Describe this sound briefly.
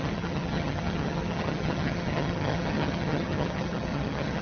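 Freight cars of a long mixed manifest train rolling past.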